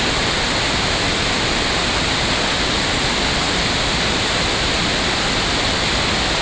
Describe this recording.
waterfall, Binaural recordings, Sony PCM D100+ Soundman OKM II